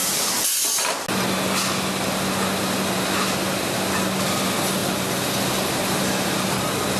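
Factory machinery noise. A steady hiss carries a brief louder hiss about a second in. Then it changes abruptly to a steady low hum under a noisy background, with a few faint clicks.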